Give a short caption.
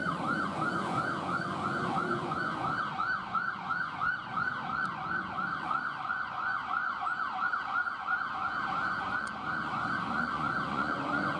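Fire engine sirens on a turnout.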